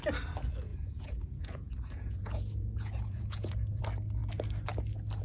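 A basset hound crunching and chewing a hard baked pumpkin and peanut butter dog biscuit: a run of sharp, irregular crunches.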